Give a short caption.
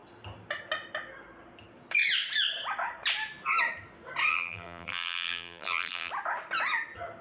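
Indian ringneck parakeet squawking.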